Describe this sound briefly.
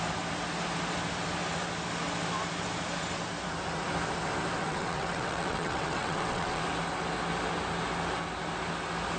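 Fire engines and other fire-scene machinery running steadily: a loud, constant mechanical drone with a low hum underneath.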